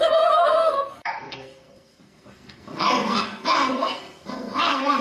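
A dog making a drawn-out, wavering vocal sound, then barking a few times from about three seconds in.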